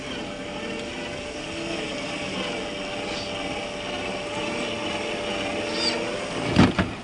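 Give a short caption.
Electric motor and gear drivetrain of an RC scale crawler truck with a Chevrolet Blazer K5 body whining as it crawls over the forest floor, its pitch rising and falling with the throttle.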